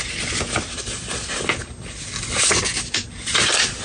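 Paper banknotes being handled and counted by hand: faint, brief rustles and flicks of bills, several scattered through the few seconds.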